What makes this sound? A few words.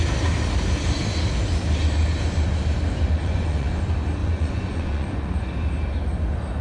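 freight train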